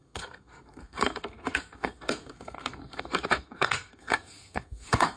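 Plastic DVD keep case and disc being handled: an irregular run of a dozen or so sharp plastic clicks and snaps, about two a second, as the disc goes back onto the case's hub and the case is shut.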